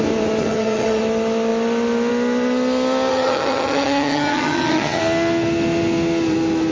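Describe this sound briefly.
BMW S1000RR's inline-four engine under hard track riding, its pitch climbing and falling through the corners. Its note drops abruptly at a few gear changes, and wind rushes over the microphone.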